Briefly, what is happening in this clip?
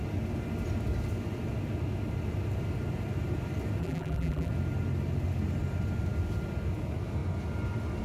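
Alexander Dennis Enviro 400 diesel double-decker bus running along the road, heard from inside the upper deck: a steady low engine drone with road and body noise and a faint high whine.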